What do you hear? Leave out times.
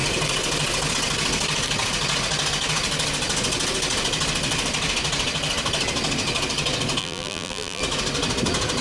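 Steam rack locomotive No. 15 of the Brienz Rothorn Bahn working uphill while pushing its coaches: a fast, steady run of exhaust beats with the knocking of its cog drive and running gear.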